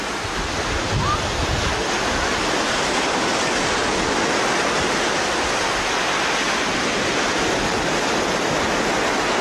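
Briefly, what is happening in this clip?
Ocean surf breaking and washing up a sandy beach.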